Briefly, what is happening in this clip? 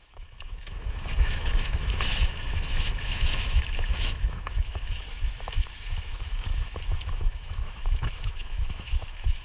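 Mountain bike riding over dirt singletrack: a steady rumble of tyres and wind on the microphone, with the bike rattling and knocking over bumps.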